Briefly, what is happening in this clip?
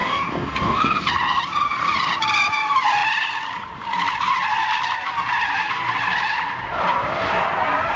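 Car tyres squealing on asphalt as cars drift sideways, a long wavering squeal over the engines running.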